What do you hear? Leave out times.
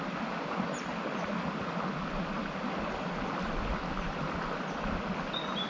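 Small shallow creek rippling steadily over rocks.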